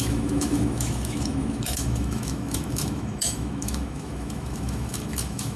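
Wire whisk beating eggs and chopped vegetables in a glass bowl, its wires clinking irregularly against the glass, with a couple of sharper clinks about one and a half and three seconds in.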